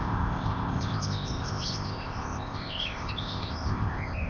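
Several songbirds singing: quick high chirps, twitters and short trills, overlapping, over a steady background hiss.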